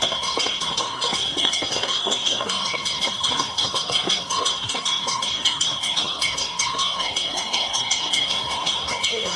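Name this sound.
school bell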